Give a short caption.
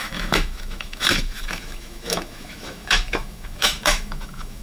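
Plastic CD jewel case being handled and opened, with a series of sharp clicks and snaps from the hinged lid and tray.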